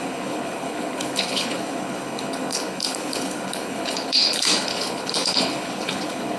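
Clear plastic wrapping on a pair of AAA batteries being crinkled and torn off by hand: scattered crackles, with a few sharp snaps between about four and five and a half seconds in.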